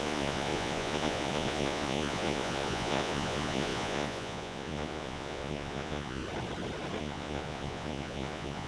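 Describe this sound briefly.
Khone Phapheng waterfall on the Mekong: heavy water pouring over rocks as a steady, dense rushing noise.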